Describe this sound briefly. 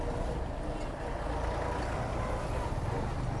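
Motorcycle riding at low road speed in traffic: steady engine and wind noise on the rider's camera mic.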